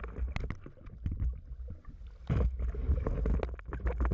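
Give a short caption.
Wind rumbling on the microphone and water splashing around a Topaz Taz sailing dinghy, with many irregular knocks and bumps against the boat.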